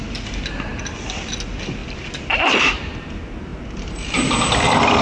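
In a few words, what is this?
machine handling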